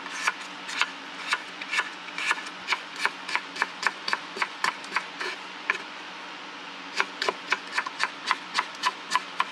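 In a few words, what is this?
knife chopping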